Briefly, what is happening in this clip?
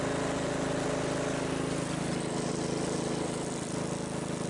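1969 Chevrolet Malibu's engine running steadily.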